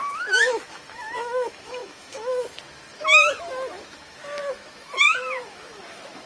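Newborn Irish setter puppies crying: a run of short, high, squeaky cries that rise and fall in pitch, the loudest about three and four and a half seconds in.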